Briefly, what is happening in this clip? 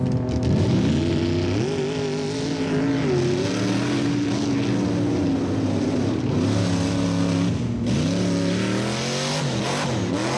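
Mud bog vehicle's engine revving hard, its pitch climbing and falling again and again.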